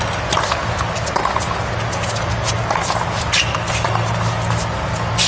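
Tennis ball struck by rackets and bouncing on a hard court during a rally: a string of sharp pops every half second to a second and a half, over a steady low hum.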